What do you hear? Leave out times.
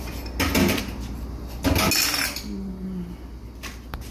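A metal spoon clinking and scraping against a glass salt jar and a metal pressure cooker as salt is spooned in: a few short clinks.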